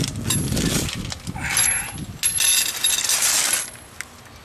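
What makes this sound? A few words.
metal parts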